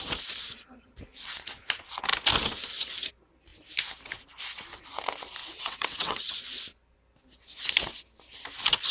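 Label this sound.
paper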